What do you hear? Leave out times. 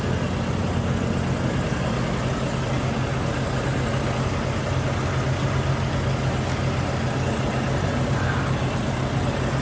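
Diesel engine idling steadily, a low even drone.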